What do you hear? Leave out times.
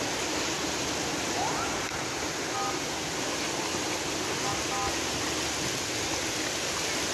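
Steady rushing of the Bono tidal bore, its waves breaking and churning along the riverbank.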